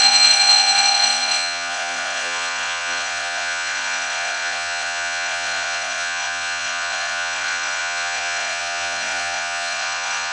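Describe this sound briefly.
Battery-operated tin toy alarm clock (1964 Timmy O'Clock).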